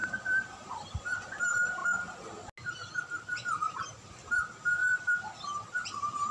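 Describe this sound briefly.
Butcherbird calling: a run of short, clear whistled phrases, some notes gliding down in pitch.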